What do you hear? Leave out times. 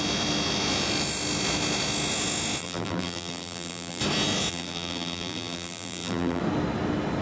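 Lapidary grinding wheel running with a steady motor hum while a gemstone on a stick is pressed against it, giving a high grinding hiss.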